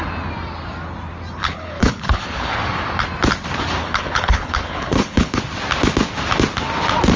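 Fireworks exploding in a string of sharp bangs, a few at first and then coming faster and closer together, with a falling whistling tone near the end.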